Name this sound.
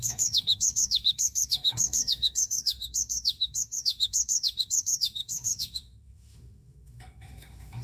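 songbird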